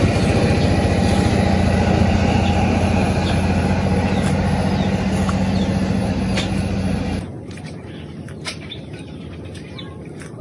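A steady, loud motor hum with a low drone cuts off abruptly about seven and a half seconds in, leaving a quieter outdoor background with a few faint bird chirps.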